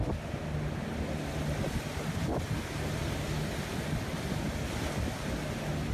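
Wind buffeting the microphone on the open deck of a moving tour boat, over water rushing past the hull and a low steady engine hum. A few short gusts or splashes stand out, the strongest near the end.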